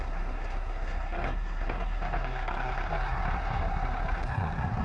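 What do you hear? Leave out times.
Tracked all-terrain vehicle's engine running steadily with a deep drone.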